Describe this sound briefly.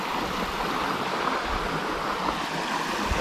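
Shallow creek water running steadily over rocks and fallen branches in a riffle, with a few low gusts of wind buffeting the microphone.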